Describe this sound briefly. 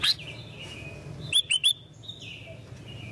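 Sooty-headed bulbul (kutilang) calling.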